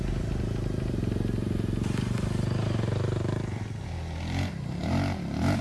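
Racing quad (ATV) engine running at steady revs, then revved up and down in about four quick throttle blips in the second half.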